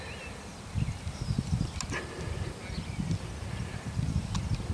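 Outdoor ambience: faint bird chirps over uneven low rumbling, with a sharp click about two seconds in.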